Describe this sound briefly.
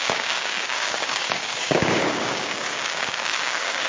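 Fireworks going off at street level: ground fountains and firecrackers crackling and popping without pause.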